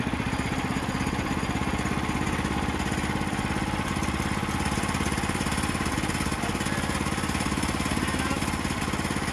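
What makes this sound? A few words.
sawmill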